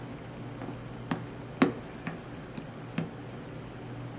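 Short, sharp metal clicks, about six of them at uneven intervals and the loudest a little under two seconds in, from the parts of a partly disassembled Spyderco Endura 4 folding knife being worked apart by hand; the gummed-up liner and blade resist coming apart.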